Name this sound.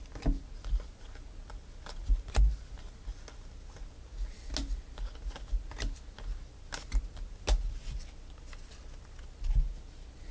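trading cards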